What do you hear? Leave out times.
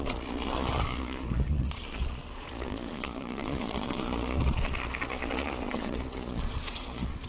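Mountain bike riding down a dirt trail: continuous tyre and trail noise with irregular low thumps over bumps and wind rumbling on the microphone.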